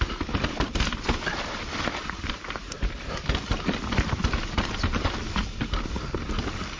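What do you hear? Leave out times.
Mountain bike descending a rough, muddy trail: a continuous clatter of tyres over rocks and roots with the bike rattling, over a steady rumble of wind on the microphone.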